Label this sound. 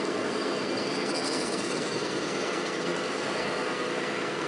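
truck horn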